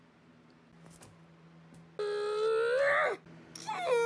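A person's voice letting out one long, high-pitched scream a little past halfway, its pitch creeping up and then falling away as it breaks off. A short falling cry follows just before the end.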